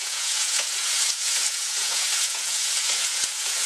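Sliced onions sizzling in hot mustard oil in a nonstick kadai, being sautéed toward light golden while a wooden spatula stirs them. A steady sizzle with scattered light ticks of the spatula against the pan.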